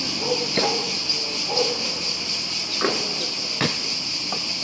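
A basketball bouncing on an outdoor hard court: three sharp thuds, one about a second in and two more around three and four seconds in, over a steady high-pitched insect chorus.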